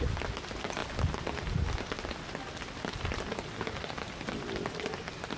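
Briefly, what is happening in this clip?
Wood fire crackling in a small metal fire pit: a dense, irregular patter of small pops that sounds like rain.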